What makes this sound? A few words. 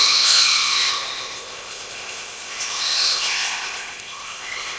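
RC car motor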